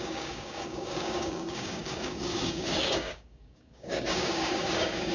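Rubbing and scraping of a 3D-printed plastic model building being turned around on a tabletop, in two spells with a short pause about three seconds in.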